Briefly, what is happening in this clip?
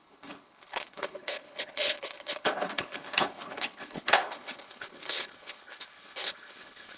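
Coleman liquid-fuel camp stove being lit. Faint pump strokes on the fuel tank.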